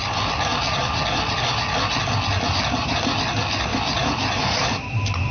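Wire whisk beating cake batter in a steel bowl, a quick rhythmic clicking and scraping of the wires against the metal, easing off about four and a half seconds in.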